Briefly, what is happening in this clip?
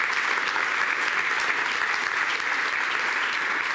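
Audience applauding.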